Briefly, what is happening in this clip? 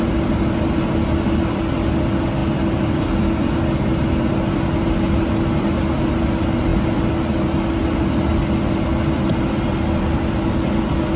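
Steady airliner cabin noise inside a Boeing 777-200ER: an even rushing with a constant hum that holds unchanged throughout.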